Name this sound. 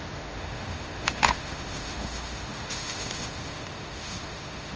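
fern picking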